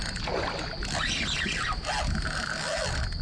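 Irregular bursts of scraping and splashing noise from a kayak and its fishing tackle while a hooked redfish is being fought and makes a run.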